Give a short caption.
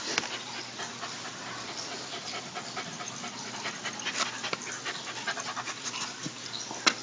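A dog in labour panting faintly.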